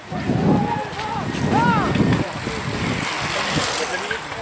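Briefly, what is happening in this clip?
Roadside spectators' voices and shouts as a bunch of racing cyclists rides up past.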